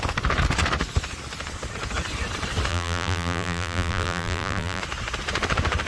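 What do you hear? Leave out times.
Road and wind noise from a moving vehicle.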